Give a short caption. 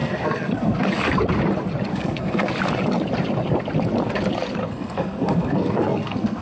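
Wind on the microphone and water slapping against a small boat's hull, with scattered irregular knocks and clicks.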